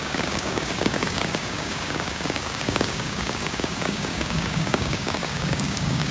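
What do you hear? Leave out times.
Steady rain falling on wet ground, leaves and the surface of a muddy, runoff-filled ditch, with many small sharp drop ticks throughout.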